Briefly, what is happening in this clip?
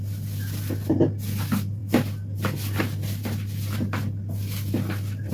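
Thin polythene bag crinkling and rustling in irregular crackles as hands handle it over dough in a plastic basin.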